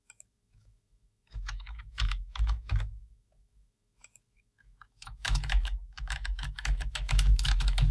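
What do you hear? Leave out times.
Typing on a computer keyboard in two runs.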